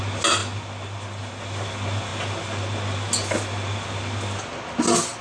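Two sharp metallic clinks, about four and a half seconds apart, of kitchen utensils against a stainless steel bowl, with a few fainter ticks between them. A steady low hum runs under them and stops shortly before the second clink.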